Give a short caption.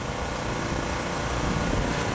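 Steady low rumbling outdoor background noise.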